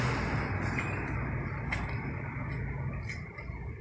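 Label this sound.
bed frame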